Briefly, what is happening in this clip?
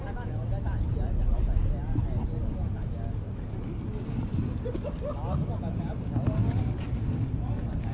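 Indistinct voices of people talking in the background over a steady low rumble.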